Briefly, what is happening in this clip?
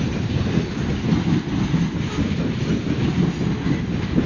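Freight cars of a passing train rolling by at close range: a steady loud rumble of steel wheels on rail, with frequent clicks and clatter from the wheels and trucks.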